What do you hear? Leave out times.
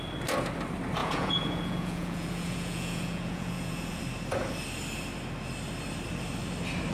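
Hydraulic guillotine shear running with the steady hum of its hydraulic pump.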